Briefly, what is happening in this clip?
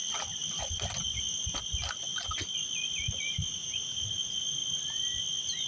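Steady high-pitched chorus of calling frogs and insects, with scattered knocks from a small fish being handlined into a wooden canoe.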